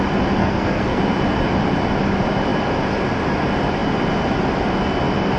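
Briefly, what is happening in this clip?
W7 series Shinkansen train standing at the platform, its onboard equipment giving a steady whirring hum with a low tone, and a faint high whine that comes and goes.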